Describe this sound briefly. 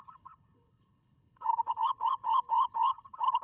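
Zebra dove (perkutut) cooing in short staccato phrases. The phrases are quieter through the first two-thirds, with some fainter, lower gliding notes among them.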